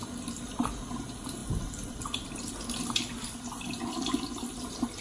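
Bathroom sink faucet running steadily, the stream splashing over a puppy held in wet hands.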